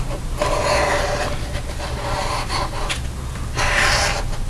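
A bone folder rubbed firmly along paper strips stuck down on cardstock, pressing them flat in several scraping strokes.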